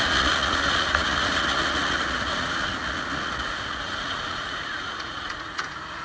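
Wind rush and engine drone of a Triumph Rocket 3 Touring cruising at road speed, heard from a camera on its handlebars, gradually getting a little quieter.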